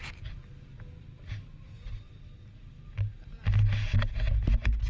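Handling noise on a camera microphone: low rumbling and scattered knocks and rubs as the camera is swung about and fingered, growing much heavier in the last second and a half.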